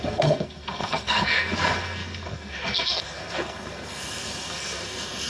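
Goats bleating in the background. A sharp knock comes about half a second in, and there is scraping as soybean meal is scooped and then poured into a plastic pitcher on a scale.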